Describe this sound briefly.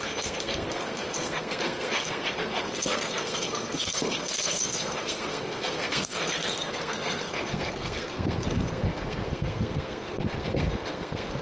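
Two small dogs play-fighting, making irregular short vocal noises in quick bursts.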